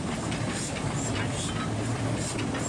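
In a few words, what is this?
steam locomotive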